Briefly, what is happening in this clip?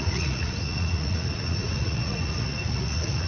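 Outdoor ambience: a steady low rumble under a constant high-pitched insect drone, with a few faint short chirps.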